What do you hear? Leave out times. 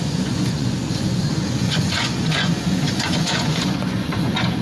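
JCB 3DX backhoe loader's diesel engine running steadily under load as the backhoe arm digs a trench.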